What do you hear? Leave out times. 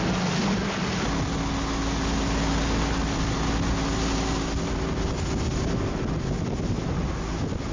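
Outboard-powered motorboat running at speed: a steady engine drone under the rushing of water off the hull, with wind buffeting the microphone.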